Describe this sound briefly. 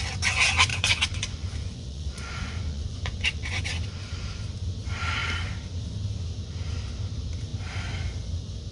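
Sheets of cardstock rustling and scraping as they are handled and slid over a cutting mat, in about seven short bouts, over a steady low hum.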